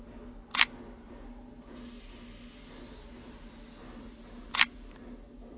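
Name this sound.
camera shutter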